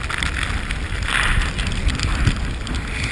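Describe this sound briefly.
Snowboard sliding through deep powder snow: a soft, uneven hiss with scattered low thumps.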